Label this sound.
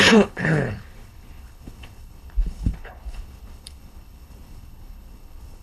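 cough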